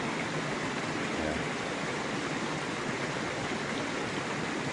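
Steady rushing of running water from a river.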